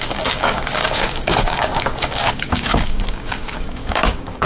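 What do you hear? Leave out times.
Foil trading-card pack wrappers crinkling and rustling as packs are pulled out of a cardboard box and stacked.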